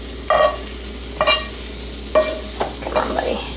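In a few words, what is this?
frying pan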